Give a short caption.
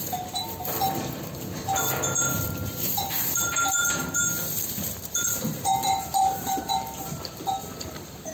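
Sheep and lambs bleating on and off in a pen.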